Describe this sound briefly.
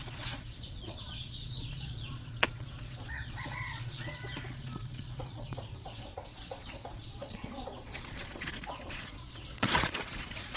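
Chickens clucking faintly in the background while radishes are handled and pulled from loose soil by hand.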